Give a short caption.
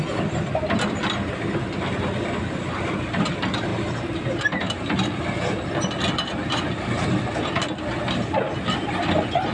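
Kobelco crawler excavator's diesel engine running steadily, with frequent knocks and clatter of the machine working in rock and gravel.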